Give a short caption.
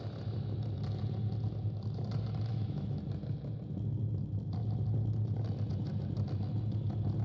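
Soft felt mallets rolled rapidly on a large black wrapped sculpture, played through a loudspeaker, make a loud, dense low rumble.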